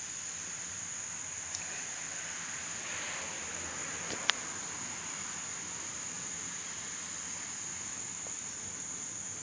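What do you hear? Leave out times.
Steady, high-pitched insect chorus of crickets or similar insects singing without pause.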